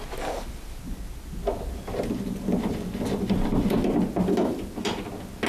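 Handling noise as the top panel of a Hotpoint condenser tumble dryer is taken off: a sharp click at the start, then light knocks, clicks and scraping that grow busier through the middle.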